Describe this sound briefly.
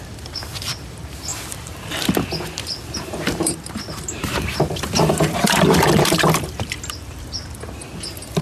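Small birds chirping now and then, with scattered faint knocks of handling on a wooden dock.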